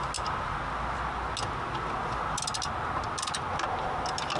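Scattered light clicks and clacks of hands working the plastic plugs of a Honda Civic's engine wiring harness, coming more often in the second half, over a faint steady hiss.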